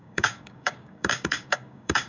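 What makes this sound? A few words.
computer keyboard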